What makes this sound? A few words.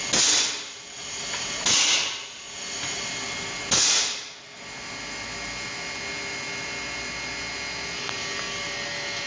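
spray foam machine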